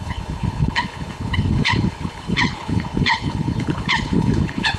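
Common moorhens fighting in shallow water: splashing in the water, with a short, sharp call repeated six times, each dropping in pitch, under it.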